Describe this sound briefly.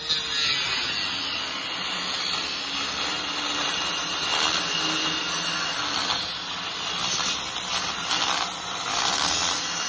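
Corded angle grinder grinding down welds on a steel beam plate: a steady rasp of the disc against the steel over the motor's whine.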